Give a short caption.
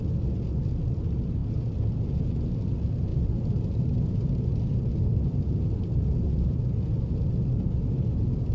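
Steady low rumble of a car's engine and tyres heard from inside the cabin while driving on a wet road.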